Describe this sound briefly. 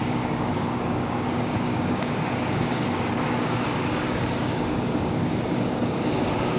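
Heavy farm harvest machinery engine running steadily, a hum of several even tones under a wash of mechanical noise.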